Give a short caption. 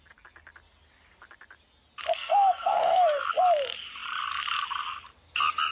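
Frogs croaking.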